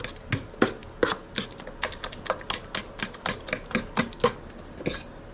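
A fork mashing ripe bananas in a bowl, tapping against the bowl in quick sharp clicks about four times a second, which stop shortly before the end.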